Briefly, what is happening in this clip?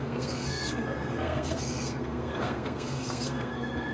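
Electric drive and newly fitted metal-gear steering servo of a Traxxas Slash 2WD RC truck whining in short bursts as it is driven and steered on carpet, some bursts gliding in pitch and several a short steady high whine.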